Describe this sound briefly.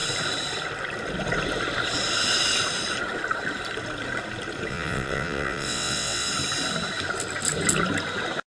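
Scuba diver's regulator breathing heard underwater.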